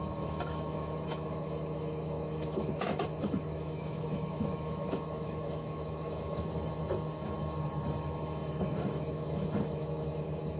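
Steady electric hum from a sewing machine's running motor while it is not stitching, with scattered light clicks and knocks from fabric being handled on the machine table, and a short cluster of sharper knocks about two and a half seconds in.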